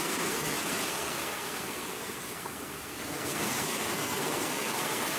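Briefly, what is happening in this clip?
Small waves breaking and washing up on a sandy beach.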